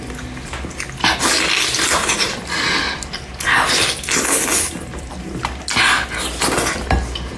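Wet chewing, lip-smacking and sucking on a braised pork trotter held in the hands, with sticky skin and meat being pulled apart. It comes in irregular wet bursts, with a couple of sharp clicks near the end.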